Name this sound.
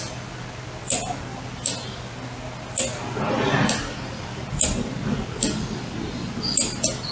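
computer mouse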